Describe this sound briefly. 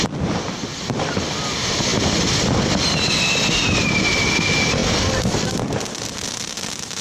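Ground fountain firework spraying sparks with a steady hiss and crackle.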